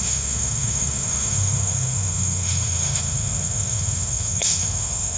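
Steady high-pitched drone of forest insects over a low rumble, with one sharp click a little before the end and a few fainter ticks.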